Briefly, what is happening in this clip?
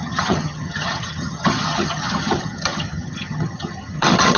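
Spoon stirring penne in a thick sauce in a nonstick frying pan, giving uneven stirring noises stroke by stroke.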